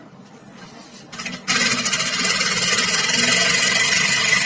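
Pfaff industrial sewing machine running, stitching a seam in knit fabric with a fast, even ticking whirr. It starts a little under one and a half seconds in and stops about a second before the end.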